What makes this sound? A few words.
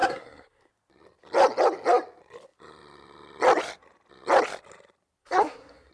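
dog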